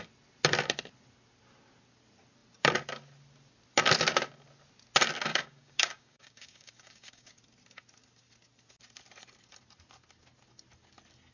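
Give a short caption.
A few sharp clacks as the small parts of a die-cast model tractor are handled.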